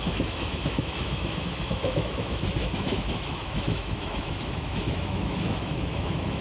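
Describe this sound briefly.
ICF passenger coach of an Indian express train running on the track in a ghat section, heard from the coach window: a steady heavy rolling rumble of wheels on rail.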